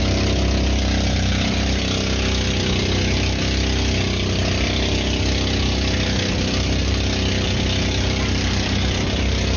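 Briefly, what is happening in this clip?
An engine running steadily at an even speed.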